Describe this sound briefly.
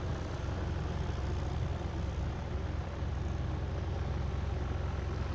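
Piston engine and propeller of a small single-engine light aircraft running steadily as it taxis, a loud, low, even drone.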